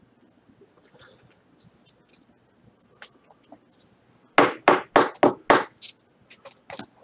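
Five quick, sharp knocks about four a second, from card handling on a tabletop, followed by a few lighter clicks and taps.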